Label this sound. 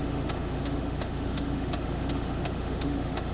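car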